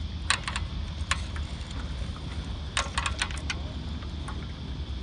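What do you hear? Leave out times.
Hand-cranked boat trailer winch clicking as its handle is turned to wind the boat onto the trailer.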